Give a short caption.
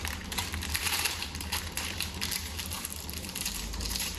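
Plastic wrapper of a package of dry spaghetti crinkling and crackling in irregular bursts as it is torn open and handled, with the dry pasta going into a pot of boiling water.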